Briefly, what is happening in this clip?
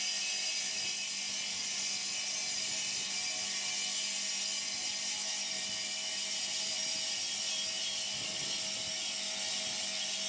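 Rail-mounted marble cutting machine with a diamond circular blade running and cutting through a marble slab: a steady, loud high-pitched motor whine with grinding that holds even throughout.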